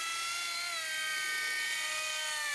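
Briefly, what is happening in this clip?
Radio-controlled model helicopter (Graupner Koala converted to a single main rotor with fixed pitch and a tail rotor) in flight: a high motor and gear whine whose pitch rises and falls again and again as the rotor speed changes with throttle. A few brief sharp sounds stand out over it.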